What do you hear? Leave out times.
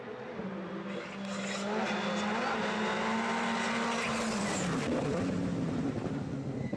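Rally cars, such as an Alpine A110 and a Škoda Fabia, taking bends on a wet tarmac stage one after another: engines revving hard, the pitch stepping up through quick gear changes and dropping as the drivers lift off.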